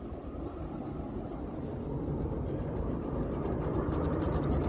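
A miniature-railway steam locomotive hauling its carriages approaches along the track, growing steadily louder. A quick, even rhythmic beat sounds over the rumble of wheels on the rails.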